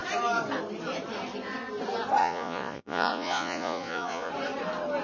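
Several people talking over one another in a room, in a steady chatter. The sound cuts out for an instant about three seconds in.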